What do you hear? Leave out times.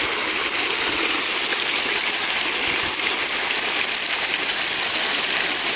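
Fountain water falling in streams from a disc atop a stone pillar into a round basin, splashing steadily.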